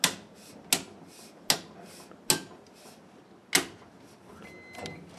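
Household circuit breakers snapped on one by one by hand, a series of sharp clicks spaced under a second apart, some louder than others, as each branch circuit goes back onto utility power. A short, faint beep sounds about four and a half seconds in.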